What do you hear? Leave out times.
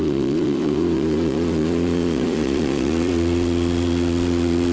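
Outboard motor on a Gheenoe LT10 skiff throttling up.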